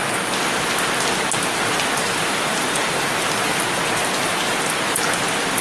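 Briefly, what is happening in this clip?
Steady rain falling, an even hiss of many drops, with a few single louder drop ticks standing out now and then.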